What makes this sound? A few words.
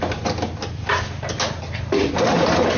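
sewing machine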